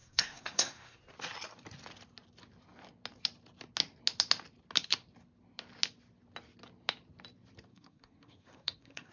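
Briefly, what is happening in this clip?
Sharp metallic clanks and knocks as freshly cast aluminum ingots are knocked out of their molds with tongs and dropped onto concrete, coming in irregular clusters of strikes.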